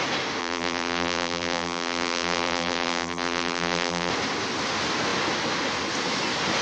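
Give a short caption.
Freight train of tank cars rolling past: a steady rumble of steel wheels on the rails, with a repeating clatter as the wheels cross rail joints.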